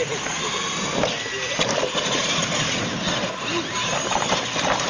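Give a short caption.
Two R/C monster trucks racing flat out across a dirt track: their electric drivetrains whine and their big tyres scrabble and churn through loose dirt.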